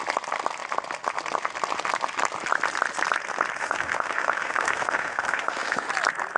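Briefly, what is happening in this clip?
Audience applauding, with one pair of hands close by clapping sharply and steadily above the crowd.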